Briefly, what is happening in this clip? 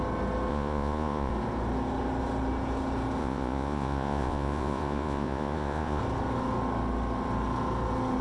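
Koehring 440 dragline's engine running steadily under load, heard from inside the operator's cab, as the machine hoists the loaded bucket out of the water and swings it over to the stockpile.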